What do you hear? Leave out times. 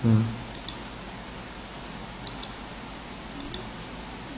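Computer mouse clicking: three quick pairs of quiet clicks.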